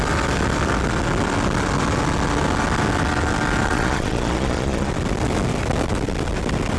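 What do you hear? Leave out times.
Yamaha R15M's single-cylinder engine running under way in traffic.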